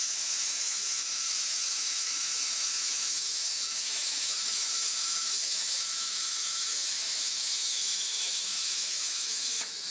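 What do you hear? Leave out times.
CNC plasma torch cutting 3 mm steel sheet: a loud, steady hiss of the arc and air jet, with a faint high whine coming and going.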